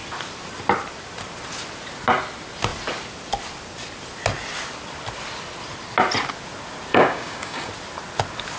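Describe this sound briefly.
A wooden rolling pin rolling bread dough out on a wooden board, after hands press the dough flat: irregular light knocks and clicks of wood on wood, with a few louder knocks scattered through.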